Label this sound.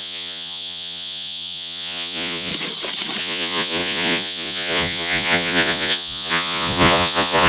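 footsteps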